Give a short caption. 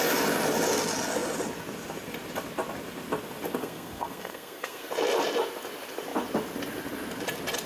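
Red-hot metal ingot quenched in a steel pot of water.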